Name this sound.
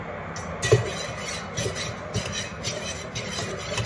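spoon stirring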